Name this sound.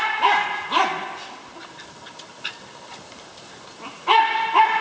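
dog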